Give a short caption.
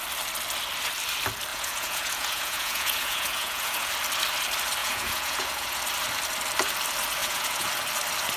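Chicken pieces cooking in a pan of sauce with a little added water: a steady sizzling and bubbling hiss, with a few small sharp pops.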